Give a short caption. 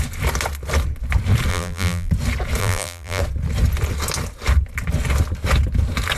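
Crunchy glitter slime studded with beads being squeezed, stretched and kneaded by hand: dense crackling and popping.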